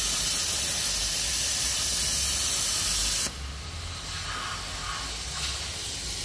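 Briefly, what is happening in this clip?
Electric welding arc crackling and hissing steadily on the steel frame. It stops briefly a few times between beads.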